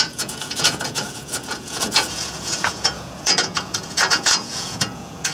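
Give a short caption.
Small open-ended spanner turning a nut on an aluminium greenhouse glazing rail to loosen the screws: a scatter of light, irregular metal clicks and scrapes.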